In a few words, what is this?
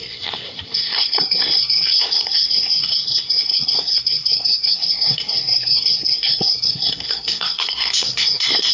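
cricket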